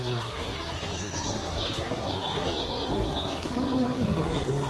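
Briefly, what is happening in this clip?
Birds chirping in short high calls, over faint distant human voices.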